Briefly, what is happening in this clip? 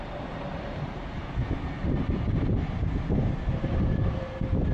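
Airliner's jet engines on final approach, a steady whine over a low rumble.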